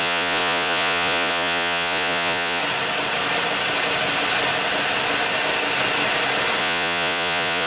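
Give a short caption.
Colchester metal lathe running steadily in reverse while a turning tool cuts an external taper on the spinning workpiece. A continuous machine sound made of several steady tones over a hiss, with no stops or changes.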